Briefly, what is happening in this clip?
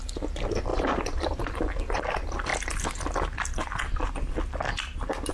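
Close-miked eating of wide mianpi noodles: slurping strips of noodle and chewing, a dense, irregular run of short mouth clicks and smacks.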